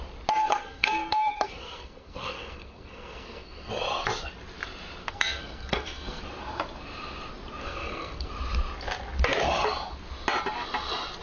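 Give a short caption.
A long metal ladle clanking and scraping against a pressure-cooker pot and a stainless steel tray as braised pork hocks are lifted out, a steady run of knocks with a couple of brief ringing metal tones.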